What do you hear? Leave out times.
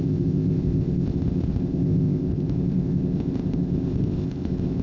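Cabin noise of a Boeing 757 during its takeoff run.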